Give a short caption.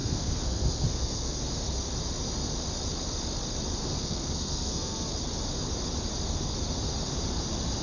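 Steady outdoor ambience: a continuous high buzzing drone of cicadas in the trees over a low rumble of wind on the microphone and distant traffic.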